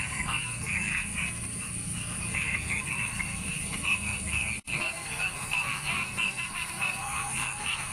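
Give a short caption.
A chorus of frogs croaking with fast, repeated pulsing calls over a steady high-pitched drone, with a few lower arching calls now and then.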